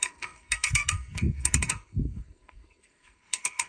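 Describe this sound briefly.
Ratchet wire tensioner on a fence wire clicking in short runs of quick clicks with pauses between them, as the wire is cranked tight.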